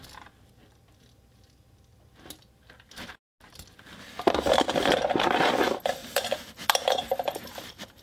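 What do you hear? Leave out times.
Hands rummaging through a cardboard box of small objects: items knocking, scraping and clattering against each other and the cardboard, in three bouts with quieter pauses between.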